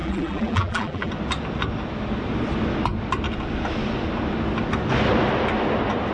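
Steady drone of industrial plant machinery with a low hum, with a series of small sharp metallic clicks from water-pump pliers working on a metal conduit fitting. The drone swells briefly about five seconds in.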